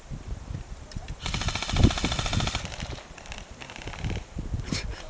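Airsoft rifle firing a full-auto burst of rapid, evenly spaced clicks lasting a little over a second, starting about one and a half seconds in. Shorter bursts follow near the end.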